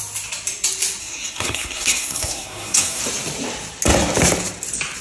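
Paper leaflets and cardboard packaging being handled: scattered rustles and light taps, with a louder knock about four seconds in.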